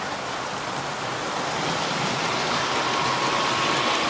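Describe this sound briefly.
00 gauge model trains running on a layout.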